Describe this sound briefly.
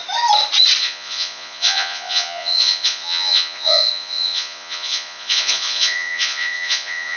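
Basset hound whining and whimpering in a string of short high-pitched squeaks, frustrated at a treat it cannot reach, with sharp clicks of claws on a hardwood floor among them.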